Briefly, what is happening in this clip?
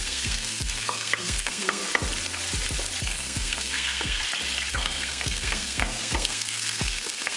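Chopped onion sautéing in a stainless steel pot, sizzling steadily while a wooden spoon stirs it, scraping and now and then clicking against the pot.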